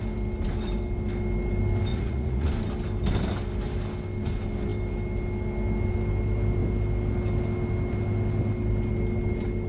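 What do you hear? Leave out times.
Scania N230UD OmniDekka double-decker bus under way, heard from the upper deck: its five-cylinder diesel engine and drivetrain run with a steady note and a thin high whine, with short rattles and knocks from the body.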